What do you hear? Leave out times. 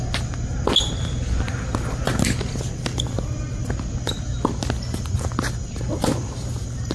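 Tennis rally on a hard court.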